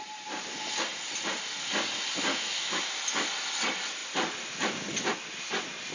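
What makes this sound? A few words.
steam locomotive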